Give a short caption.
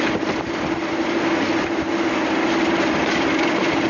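Class 37 diesel locomotive's English Electric 12CSVT V12 engine working hard under power, a steady loud drone heard from just behind the loco. Wheels clatter over the rail joints underneath.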